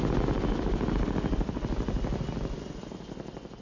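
Helicopter rotor chop, a rapid, even pulsing over a low rumble, fading away steadily.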